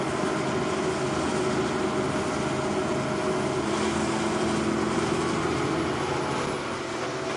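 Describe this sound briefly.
Diesel engines of hydraulic tracked excavators running steadily.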